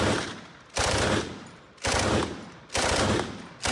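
FG42 rifle (7.92×57mm Mauser) fired as five single shots spaced about a second apart, each loud report trailing off in a long echoing decay.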